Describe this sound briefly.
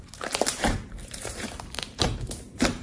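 Hands squishing and kneading glossy slime mixed with foam beads.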